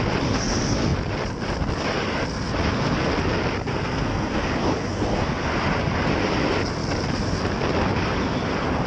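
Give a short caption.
Wind buffeting the action camera's microphone at riding speed, over the running single-cylinder engine of a 2008 Honda XR650L dual-sport motorcycle; a steady, loud rush.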